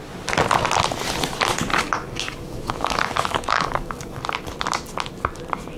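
Plastic Ziploc zipper bags filled with soft koji paste crinkling as they are handled and pressed. The crackles come in a quick, irregular run, with short pauses between clusters.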